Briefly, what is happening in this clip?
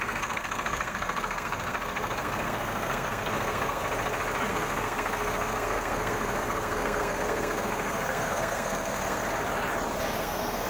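Tractor-driven paddy thresher running steadily: the tractor's diesel engine working and the threshing machine drumming along together.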